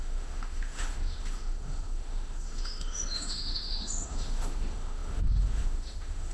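Songbirds chirping in short high calls, busiest in the middle, over a steady low rumble. One dull low thump about five seconds in is the loudest sound.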